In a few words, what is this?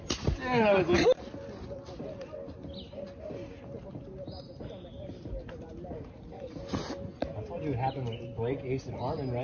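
disc golf basket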